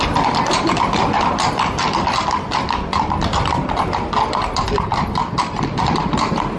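Shod hooves of a pair of carriage horses clip-clopping on paving as they walk past: a fast, uneven run of sharp hoof strikes.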